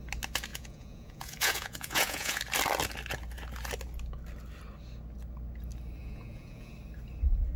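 Plastic wrapper of a trading-card pack crinkling and tearing as it is opened, loudest in a burst from about one to three seconds in, with lighter clicks and rustles of cards being handled around it.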